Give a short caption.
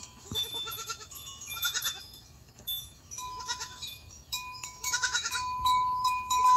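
Goats bleating now and then.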